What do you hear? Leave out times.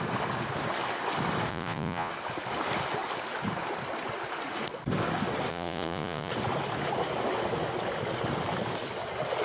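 Water washing along the hull of a small sailboat moving under sail in a light breeze, mixed with wind on the microphone.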